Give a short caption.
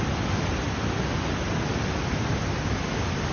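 Huka Falls on the Waikato River: a loud, steady rush of white water pouring through the narrow rock chasm.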